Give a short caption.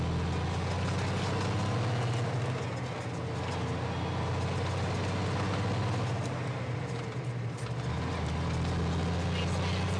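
Kenworth W900A truck's Cummins diesel engine running under way, heard from inside the cab as a loud, steady low drone.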